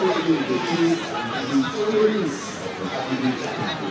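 Several indistinct voices chattering and calling out in a football stadium, picked up by the broadcast's pitch-side microphones, with no single clear speaker.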